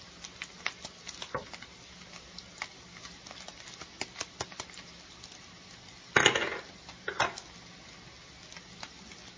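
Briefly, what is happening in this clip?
Seasoned turkey sausage, peppers, onion and celery sizzling in a skillet while a utensil stirs them, with scattered clicks and taps against the pan.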